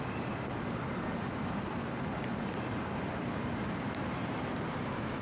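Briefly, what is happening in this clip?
Steady high-pitched insect chorus of crickets over a background hiss.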